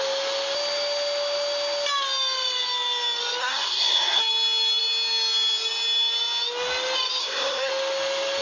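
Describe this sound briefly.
A few quiet handling knocks.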